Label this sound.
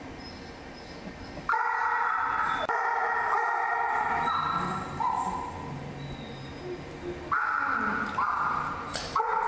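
dog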